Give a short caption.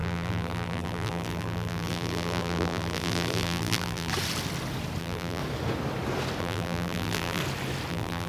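A boat's engine running steadily as a low hum, under rushing water and wind buffeting the microphone.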